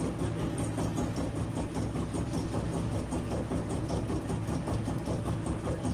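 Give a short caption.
An engine running steadily at idle: a constant low hum with an even, fast pulse.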